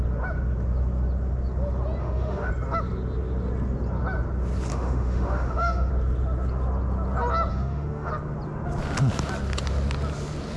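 Geese honking repeatedly, with a steady low hum underneath that stops about seven and a half seconds in, followed near the end by a rustling noise.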